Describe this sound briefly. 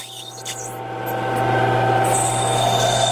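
Small Chinese 3-in-1 lathe-mill-drill running with its chuck spinning while a turning tool takes a cut along a Delrin plastic bar.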